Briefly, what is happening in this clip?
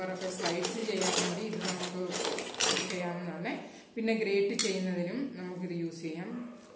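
Plastic and metal food processor discs and blade attachments clinking and clattering as they are handled and lifted out of a cardboard box, with a voice talking underneath.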